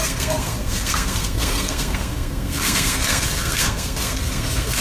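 Paper towel crinkling and rustling in several short spells as it is handled and used to wipe an RC shock absorber during a rebuild, over a faint low hum.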